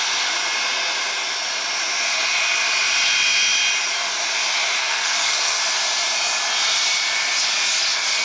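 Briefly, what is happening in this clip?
Four jet engines of a Kuwait Airways Boeing 707 running at taxi power as the airliner taxis and turns onto the runway.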